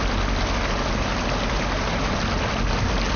Soundscapes > Other
A recording of water passing through a culvert and over a small weir. Traffic in the background.
field-reording, flow, stream, water, weir